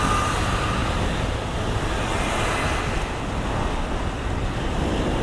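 Wind rushing over the rider's microphone while a Honda Vario 160 scooter is ridden at road speed, with its single-cylinder engine running underneath.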